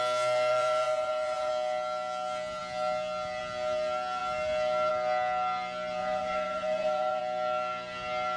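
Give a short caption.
Federal Signal Thunderbolt 1003 rotating siren sounding a steady full-alert tone.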